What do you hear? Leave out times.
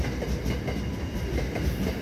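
Freight train of container wagons passing close by at speed: a loud, steady rumble of steel wheels on the rails that runs on without a break.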